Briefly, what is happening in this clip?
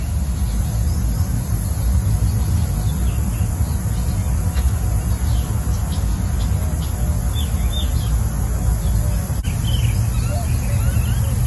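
Outdoor ambience: birds chirping now and then over a steady high insect buzz.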